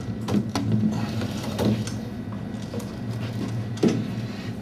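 Stepper motors of a robotic table-soccer goalkeeper buzzing as it moves along its rail, with a ball rolling on the chipboard table. A few clicks and knocks; the loudest, a sharp knock about four seconds in, comes as the ball reaches the goalkeeper.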